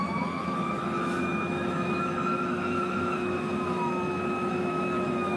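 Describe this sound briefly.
Fire engine siren heard from inside the cab.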